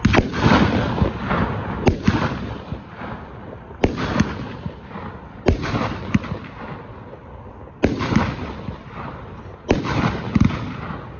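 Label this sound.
fireworks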